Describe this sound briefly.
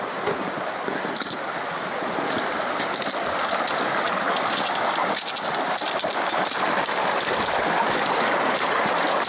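Footsteps clicking irregularly on the metal treads of a wire-mesh swing bridge, over a steady rush of running water.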